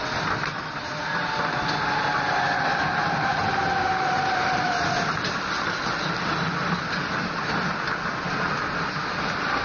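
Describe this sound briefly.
R160B Siemens subway car running, heard from the front of the car: a steady rumble of wheels on rail, with a faint motor whine that falls slowly in pitch and fades out as the train slows.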